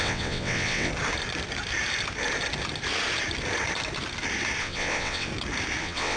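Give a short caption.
Loud, continuous crunching and rattling of a musher's dryland rig running fast over a rough dirt trail behind two pulling sled dogs.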